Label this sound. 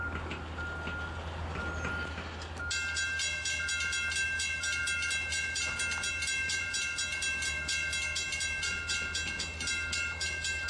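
crossing bell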